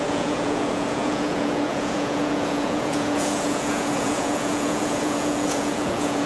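Steady machinery noise of an engine plant's production floor: an even rush of noise with a constant hum running through it and a few faint clicks.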